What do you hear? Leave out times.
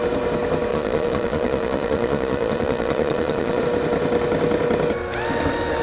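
Electric hand mixer whipping butter into buttercream as custard anglaise is added, its motor running with a steady whine that shifts in pitch a few times.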